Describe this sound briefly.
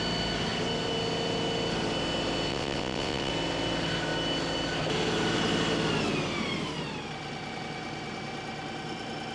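LS compact tractor's diesel engine running at high throttle to drive a hydraulic auger.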